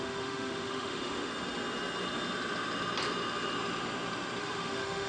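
Brown & Sharpe Valu-Master 814U cylindrical grinder running with its grinding wheel and work head under power: a steady motor hum with a constant whine. There is a single sharp click about two and a half seconds in.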